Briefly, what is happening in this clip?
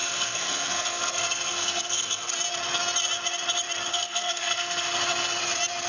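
A CNC wood router's 3.5 kW spindle running at high speed, giving a steady whine, while its small bit carves into a wooden board with continuous cutting noise.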